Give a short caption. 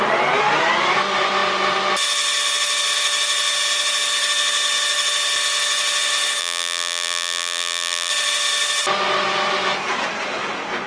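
Metal-working lathe with a gear-driven rotating fly-cutter attachment spinning up with a rising whine of gears. It runs steadily while the three-tooth cutter machines a star into an aluminium disc.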